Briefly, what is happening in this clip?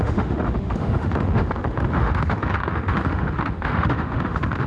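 Strong wind buffeting the microphone: a steady low rumble broken by frequent short crackling gusts.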